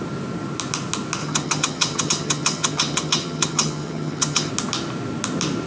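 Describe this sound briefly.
Clicks from the small tactile push buttons on an Acrel ADW300 energy meter's keypad, pressed over and over to step the PT ratio value.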